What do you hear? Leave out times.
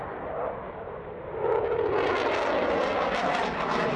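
Jet noise from an F-15 fighter's two turbofan engines passing in flight.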